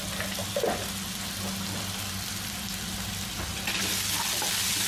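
Sliced onions, green chillies, ginger and curry leaves sizzling in coconut oil in a nonstick frying pan. About four seconds in, a wooden spatula starts stirring them and the sizzle gets louder.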